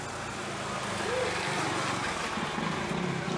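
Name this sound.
vehicle engine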